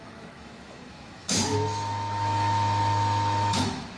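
A magnetic contactor clacks in about one and a half seconds in, and a small electric motor runs with a steady mains hum. Just before the end another clack as the contactor drops out, and the hum dies away as the motor stops.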